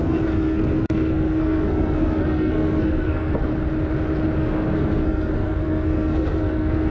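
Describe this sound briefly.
Vehicle travelling along a street at steady speed, with road and wind rumble and a steady whine.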